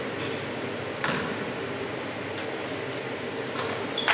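Basketball game in a gym: a ball bouncing on the court over steady crowd noise, with a few sharp sneaker squeaks near the end.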